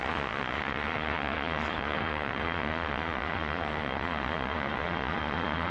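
Two Clyde-EMD diesel-electric freight locomotives, an A class and an X class, idling while the train stands: a steady engine sound with a low drone.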